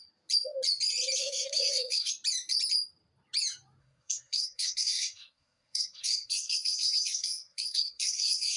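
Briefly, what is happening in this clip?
A flock of Fischer's lovebirds chattering.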